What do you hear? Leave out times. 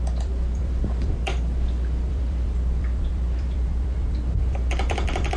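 Computer keyboard being typed on, faint. A few scattered keystrokes come first.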